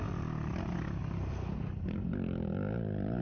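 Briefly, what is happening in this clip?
Racing ATV engine under constant throttle changes, its pitch rising and falling again and again as the quad accelerates and slows through the turns of a rough dirt trail.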